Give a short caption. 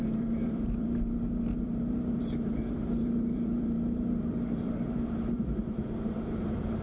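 Car engine heard from inside the cabin.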